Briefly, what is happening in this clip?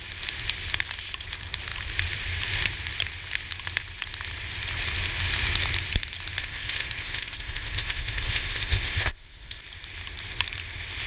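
Rain striking a GoPro Hero4's housing in a dense crackle of small drop impacts, over a hiss and a low rumble from the moving Yamaha T-Max 530 scooter on the wet road.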